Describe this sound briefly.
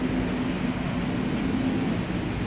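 A running vehicle engine: a steady low hum over a rumble.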